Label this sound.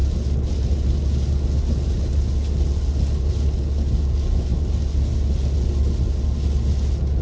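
car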